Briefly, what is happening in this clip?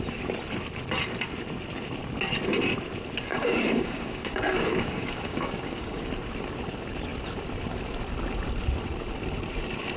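Stirring and scraping in a cooking pot, with liquid sloshing and utensils knocking against the pot.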